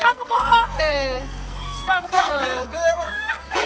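Several people talking and laughing close to the phone, with a vehicle's low steady rumble underneath from about half a second in.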